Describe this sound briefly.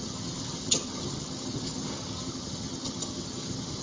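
Steady low room hum with a faint steady tone, and a few faint clicks of a computer mouse.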